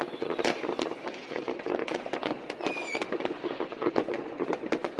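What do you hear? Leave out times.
New Year's fireworks going off all over a town: a dense, unbroken patter of firecracker cracks and rocket bangs, some close, most distant.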